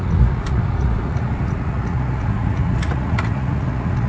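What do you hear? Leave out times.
Steady low rumble of a car's engine and tyres, heard from inside the cabin while driving.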